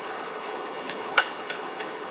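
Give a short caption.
Silicone-coated whisk stirring a thick sauce in a nonstick saucepan, ticking against the pan at irregular moments, over the steady hum and high whine of an induction cooktop.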